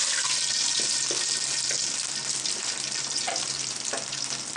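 Cold milk hitting hot ghee in a wok: a loud, high sizzle that starts as the milk is poured and slowly dies down as the pan cools, with a few light clicks.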